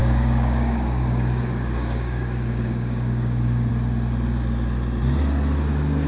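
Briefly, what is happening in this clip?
Diesel engine of an Avant M635 compact articulated loader running steadily as the loader drives.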